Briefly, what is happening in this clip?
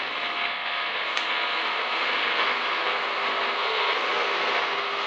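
Minced beef and onion sizzling in a non-stick frying pan.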